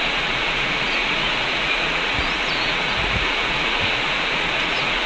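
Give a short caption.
Steady outdoor hiss from the nest-camera microphone, with a few faint, short, high bird chirps scattered through it.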